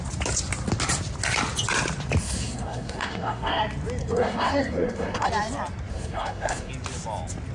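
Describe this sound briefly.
Pickleball rally.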